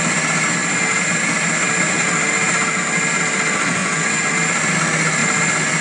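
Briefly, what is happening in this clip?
Electric food processor's motor running steadily while its blade chops raw mince with onion, tomato and green chillies.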